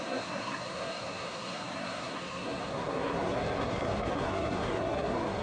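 Steady cockpit noise of a C-5 Galaxy in flight: engine and airflow noise with faint steady whines from the flight-deck equipment. It grows louder and deeper about two and a half seconds in.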